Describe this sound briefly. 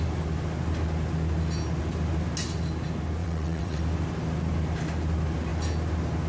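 Steady low hum in a workshop, with a few sharp metallic clinks as automatic transmission clutch plates and parts are handled on the bench.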